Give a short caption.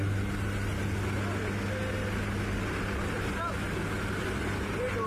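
Steady drone of a jump plane's engines and propellers heard from inside the cabin, with loud wind rushing in through the open jump door.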